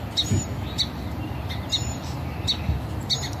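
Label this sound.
bird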